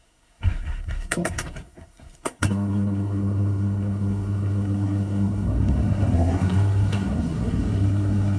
Sound effects > Objects / House appliances
Dish washer inside - Dji3 dual L in R out.
Subject : Recording a dish washer with Dji Mic 3s, L side is inside a glass jar inside the dishwasher, R is clipped to the lower right side. Date YMD : 2025 September 14 Location : Gergueil 21410 Bourgogne-Franche-Comté Côte-d'Or France. Hardware : Dji mic 3 Weather : Processing : Trimmed synced and panned and normalised in Audacity. Notes : Left side switches off mid take, I think the recorder of the water made the mic over-heat and shut off. Not very interesting to hear the insides, looks like it's mostly the jet of water splashing into whatever you have covering the microphone.
dish, dish-washer, dji, dji-mic3, inside, mic3, omni, washer, washing